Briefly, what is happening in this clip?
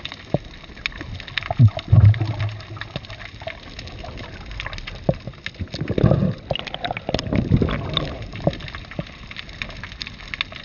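Water sloshing and gurgling.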